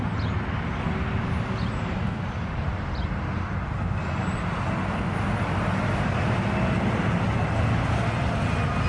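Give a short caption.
Diesel trucks towing trailers driving past on a road, the low engine note and tyre noise rising and fading as each one goes by, with a car passing as well.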